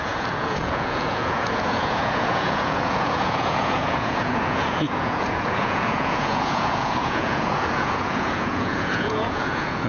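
Steady road traffic noise from cars passing on the street.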